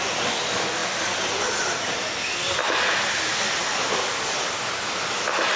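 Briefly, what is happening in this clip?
Radio-controlled stadium trucks racing on a dirt track: a steady hissing whine of motors and tyres on the dirt, with a few sharp knocks of trucks landing or hitting the track border.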